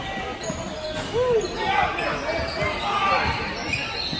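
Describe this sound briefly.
Basketball bouncing on a hardwood gym floor as it is dribbled, with scattered knocks and indistinct voices from players and spectators in the large hall.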